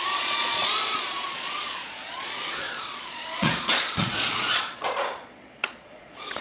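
Meteor75 Pro tiny whoop drone's small motors and propellers whining, the pitch wavering with throttle. About three and a half seconds in it crashes into a wall with a quick run of knocks and scrapes, then the motors go quiet, with a light click a little later. The crash knocks its O4 antenna off.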